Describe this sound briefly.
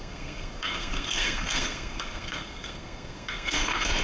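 Old solar cells being scraped and pried out of a panel where they are set in resin.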